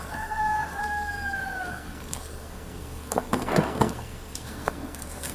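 A rooster crowing once, one long call of about two seconds that falls slightly in pitch. About three seconds in, a few short rustles and clicks of objects being handled.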